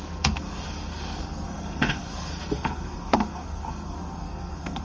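A handful of separate keyboard key presses, about five short clicks spread over the few seconds, the sharpest about half a second in, over the steady hum of a running desktop PC.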